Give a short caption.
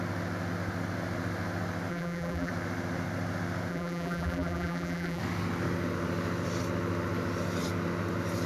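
A steady low mechanical hum, holding a few even tones, under a haze of background noise.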